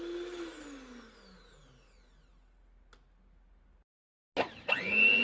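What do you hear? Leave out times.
Russell Taylors electric stand mixer motor running with its beaters spinning in the steel bowl.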